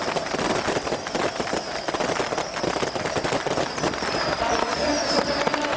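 Supporters' pyrotechnics in a stadium: firecrackers and fireworks crackling densely and without a break over the steady hiss of burning flares. From about four and a half seconds in, a series of short falling whistles joins in.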